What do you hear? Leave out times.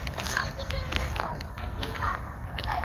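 Voices of people talking in the background, with footsteps and occasional clicks, over a steady low rumble.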